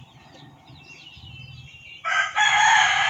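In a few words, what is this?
bird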